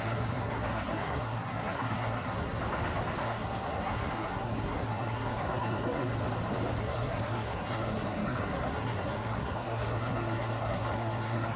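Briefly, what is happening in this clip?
Electric commuter train running at speed, heard from inside the front car: a steady hum and rumble of motors and wheels on the rails.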